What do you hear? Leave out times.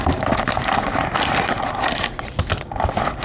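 Plastic shrink-wrap crinkling and tearing as hands strip a trading-card box and handle its foil packs: irregular crackling with many sharp clicks.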